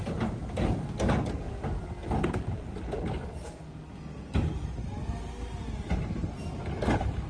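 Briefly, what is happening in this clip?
Mack LR garbage truck running while its Curotto Can automated arm grabs, lifts and dumps wheeled plastic carts, with a hydraulic whine that rises and falls. Repeated loud bangs of carts knocking against the can sound throughout.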